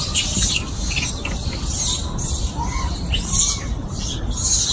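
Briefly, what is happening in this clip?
Wind rumbling on the microphone, with scattered short high chirps and squeaks from animals, a few of them quick rising-and-falling calls.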